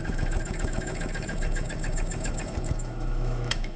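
Drill press running while a twist drill bores into a cast-iron radiator tank. The bit hammers and chatters with a rapid high-pitched squeak as its side flutes rub on a hard spot in the casting. The squeaking stops about two and a half seconds in, leaving the steady hum of the drill press, with one click near the end.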